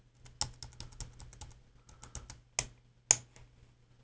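Computer mouse button clicked quickly over and over, then a few single clicks, as blemishes are dabbed out one by one with a spot-removal brush. A faint steady low hum lies underneath.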